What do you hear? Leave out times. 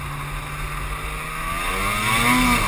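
Snowmobile engine heard from the rider's seat, its pitch rising and falling in steps as the throttle is worked through deep snow and brush.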